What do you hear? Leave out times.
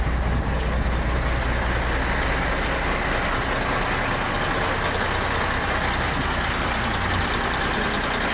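Kenworth truck's diesel engine running steadily as the truck drives slowly.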